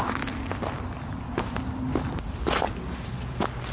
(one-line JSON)
{"title": "Holz, Germany - disappeared - Walking over a dead village, Opencast atmosphere", "date": "2012-04-03 13:18:00", "description": "Despite the Google image this village no longer exists. All that remains are small mounds of yellow earth waiting to be eaten up as part of the huge Garzweiler opencast brown coal mine. These are my footsteps walking over the dead village as far as the current mine precipice followed by the sounds from below.", "latitude": "51.09", "longitude": "6.46", "altitude": "97", "timezone": "Europe/Berlin"}